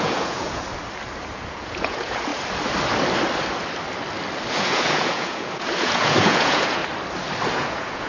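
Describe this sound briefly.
Ocean surf.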